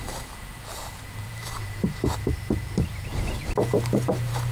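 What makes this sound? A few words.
boat hull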